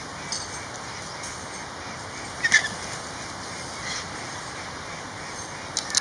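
Vultures squabbling over a carcass, giving a few short, harsh calls over a steady background hiss. The loudest comes near the middle, with fainter ones later and near the end.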